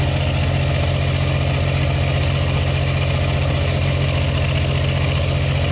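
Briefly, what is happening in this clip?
Heavy diesel truck engine idling steadily, loud and unchanging, with a strong low hum.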